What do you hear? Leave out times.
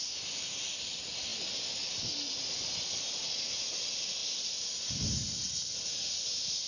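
A 15-inch-gauge steam locomotive blowing off steam.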